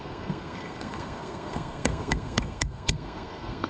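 Shell of a cooked crab being broken open by hand, with small cracking clicks, then a quick run of about six sharp knocks past the middle as a chunk of wood is struck against a claw to crack it.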